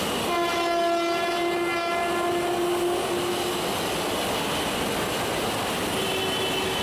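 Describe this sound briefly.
Electric locomotive horn of the Deccan Queen express sounding as the train speeds through the station.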